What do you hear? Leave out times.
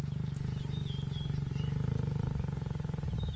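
Mating lions growling low and steadily.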